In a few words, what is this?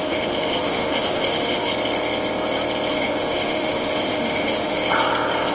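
nebulizer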